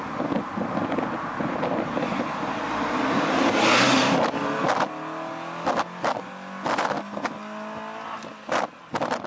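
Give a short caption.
Fiat 500 with an aftermarket open intake and Magnaflow exhaust, heard from inside the cabin as it accelerates.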